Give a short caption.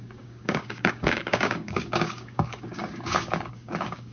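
Rummaging through a clear plastic storage tub of small squishy toys and keychains: an irregular string of short clicks and scrapes.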